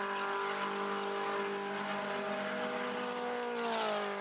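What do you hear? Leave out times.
Midget race cars with 1400 cc engines running at high revs on the circuit.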